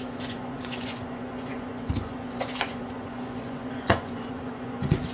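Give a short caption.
Kitchen knife cutting an onion on a white cutting board: scattered knocks and clicks of handling.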